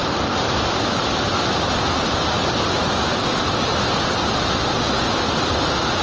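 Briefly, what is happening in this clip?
Steady rush of a waterfall, with water tumbling over rocks in the stream below, even and unbroken throughout.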